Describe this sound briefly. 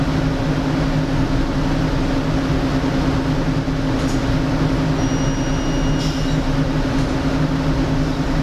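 Steady, loud drone of a francium physics lab's running equipment: a constant machine hum with two low steady tones under an even hiss.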